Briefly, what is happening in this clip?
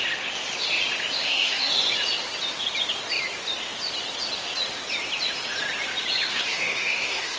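Several songbirds singing at once, phrase after phrase overlapping without a break, over a steady soft hiss of running river water.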